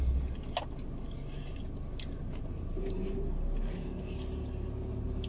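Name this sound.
chewing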